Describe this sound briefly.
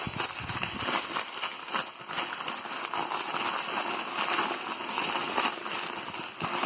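Sheets of newspaper packing being crumpled and peeled open by hand, a continuous dry crackling rustle with many small crinkles.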